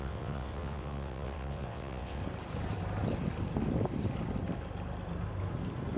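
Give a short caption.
Waveearl hire cruiser's engine running steadily, a low hum as the boat motors along.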